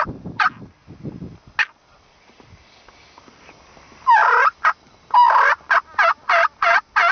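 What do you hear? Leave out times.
Wild turkey yelping.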